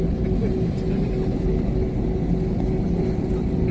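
Steady cabin rumble of an Airbus A320-family jet airliner rolling on the ground, with a steady engine hum running through it.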